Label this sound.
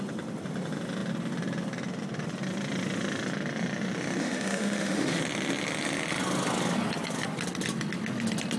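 motorcycle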